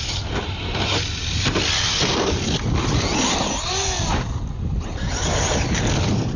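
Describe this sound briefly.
Radio-controlled cars running on dirt and pavement: motors whining up and down in pitch as they speed up and slow down, over tyre and wind noise.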